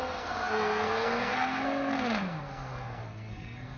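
A car doing a burnout: the engine revs up and holds high while the tyres spin and screech, then the revs drop away about two seconds in.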